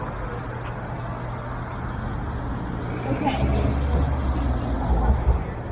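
City street traffic at an intersection: a steady low drone of passing cars. About three and a half seconds in, a vehicle's low rumble grows louder, then cuts off shortly before the end.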